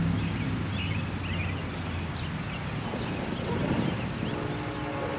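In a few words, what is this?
train horn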